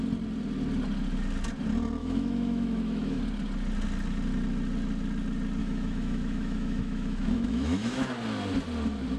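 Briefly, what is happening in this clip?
Car engine running through its stock, unmodified exhaust tailpipe, idling steadily.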